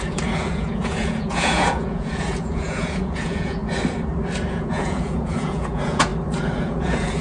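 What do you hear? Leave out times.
A man breathing hard with forceful exhales and gasps while exerting himself through dumbbell reverse lunges, with a few faint clicks over a steady low background noise.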